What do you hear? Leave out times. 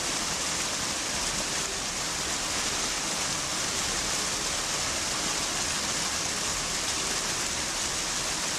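Spring water rushing and cascading, a steady, unbroken rush.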